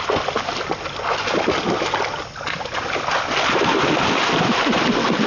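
Pond water splashing and sloshing irregularly as a puppy and a child wade through shallow muddy water, getting louder about halfway through.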